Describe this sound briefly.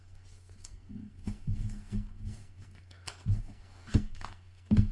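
Trading cards being handled and flipped through by hand: soft rustling and sliding.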